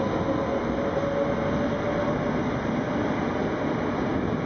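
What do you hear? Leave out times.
NS VIRM double-deck electric train moving out past the platform.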